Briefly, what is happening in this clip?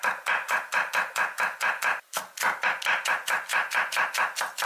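Kitchen knife chopping quickly on a wooden cutting board: two runs of rapid, even strokes with a short break between.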